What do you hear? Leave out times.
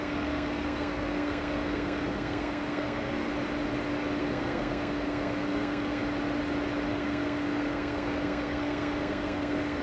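Steady machine hum: one constant low tone over an even hiss, unchanging throughout.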